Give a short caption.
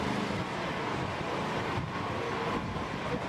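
Busy city street ambience: steady road traffic noise with the general bustle of a street.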